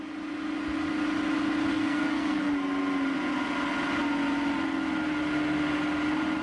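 Electric 'supercharger' air blower for fish-pond aeration, driven through an inverter, running with a steady hum and fainter higher whine. Its pitch dips and wavers slightly as its motor speed is turned down on the inverter.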